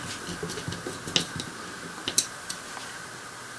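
Small, sharp clicks and ticks of a precision screwdriver turning a tiny screw into a plastic model part, the clearest about one and a half and two and a half seconds in, then quiet room noise.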